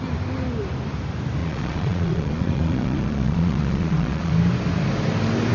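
Road traffic noise from a busy street, with a vehicle's engine hum growing steadily louder through the second half as it passes close.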